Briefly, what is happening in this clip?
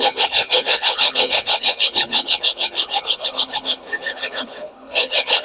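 Gritty scraping of a Type 4 engine's 96 mm cylinder barrel being twisted back and forth by hand against its cylinder head, with rubbing compound between them, lapping the sealing faces flat so the two metal surfaces mate. It comes as bouts of quick, rhythmic strokes with short pauses between them.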